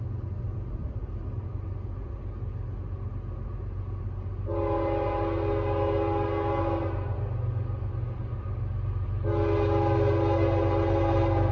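Approaching Union Pacific GE ES44AC diesel locomotive: the low engine rumble grows steadily louder while its chord air horn sounds two long blasts, about four and nine seconds in, and a third begins just before the end.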